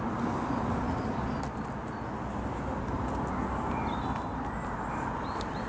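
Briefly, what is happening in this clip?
Steady outdoor background noise of road traffic, with a few faint short chirps.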